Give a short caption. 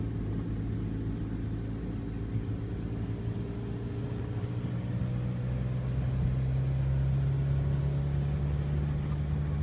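Car engine and road noise heard from inside the cabin while driving.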